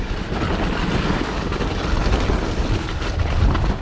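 Mountain bike riding fast down a dirt singletrack strewn with fallen leaves: a steady rumble of tyres on the ground with the bike rattling over the bumps.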